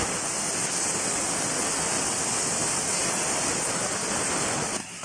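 A 100 A CNC plasma cutter's torch arc cutting sheet metal: a loud, steady hiss that cuts off about five seconds in.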